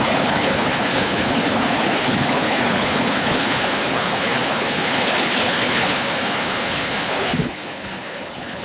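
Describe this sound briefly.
Surf washing onto a sandy beach.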